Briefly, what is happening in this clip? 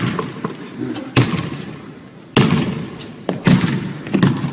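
Basketball bouncing on a hardwood gym floor, sharp thuds that echo in the big hall: three spaced bounces.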